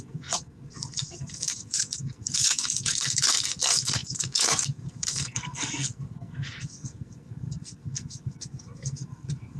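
Hockey card pack wrapper being torn open and crinkled by hand. The crackling comes in scattered strokes, loudest in a dense burst about two and a half to four and a half seconds in, then lighter crinkles as the cards are handled.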